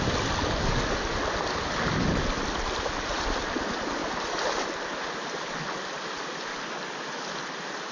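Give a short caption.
Steady rush of a flowing river.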